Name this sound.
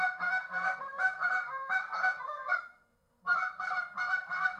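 goose call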